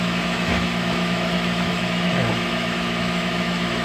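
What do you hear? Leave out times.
A steady machine hum with a regular low pulsing.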